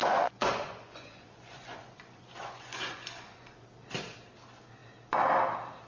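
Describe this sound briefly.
Meat cleaver chopping through a whole raw chicken onto a thick wooden chopping block.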